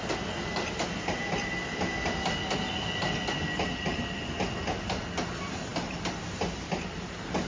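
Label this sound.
train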